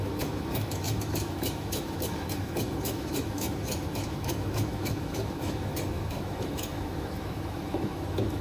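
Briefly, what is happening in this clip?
A steady low mechanical drone throughout.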